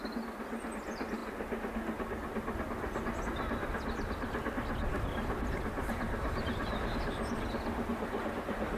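BR Standard Class 9F steam locomotive coming on with its train, working under steam, with the wheels running on the rails. The sound grows louder over the first half as it nears, then holds steady.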